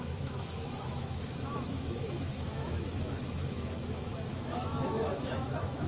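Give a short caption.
Meat and vegetables sizzling on a steel teppanyaki hotplate.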